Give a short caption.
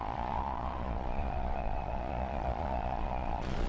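Steady drone of a passenger ferry's engines heard from the open deck.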